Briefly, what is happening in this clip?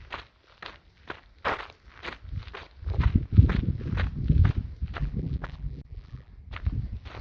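Footsteps of a hiker walking on a dirt and gravel trail, a steady run of crunching footfalls.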